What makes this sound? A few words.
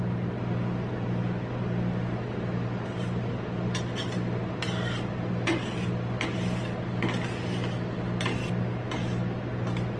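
spatula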